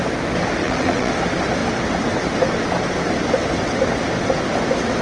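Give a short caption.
Steady city rain falling, an even wash of noise.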